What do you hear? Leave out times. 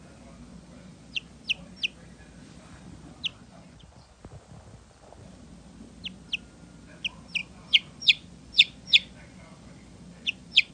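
Newly hatched chicks peeping: short, high, downward-sliding cheeps.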